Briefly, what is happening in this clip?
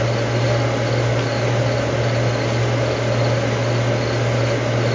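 Steady low electrical hum with a faint even hiss, the background noise of the recording setup, with a faint repeating high tone above it.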